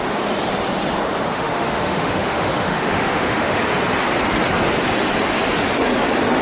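River Tay rapid rushing steadily, an even roar of whitewater that grows slightly louder toward the end.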